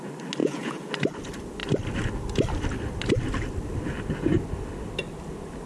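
Catfish clonk (vábnička) being struck into the river: about five sharp watery plops roughly two-thirds of a second apart, then two fainter ones near the end. This is the call used to draw catfish up to the bait.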